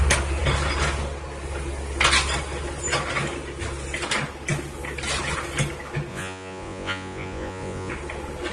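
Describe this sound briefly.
Wheeled excavator's diesel engine running low.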